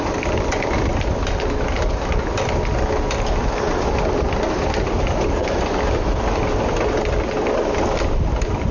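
Camper trailer's hand winch being cranked to lower the lid over, its gears and cable clicking irregularly over a steady low rumble.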